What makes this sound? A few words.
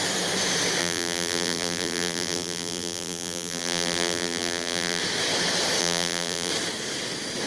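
motorcycle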